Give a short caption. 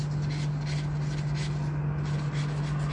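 Pen and marker drawing and shading on notebook paper.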